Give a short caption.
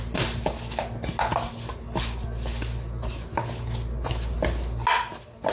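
Hands kneading dough in a stainless steel bowl.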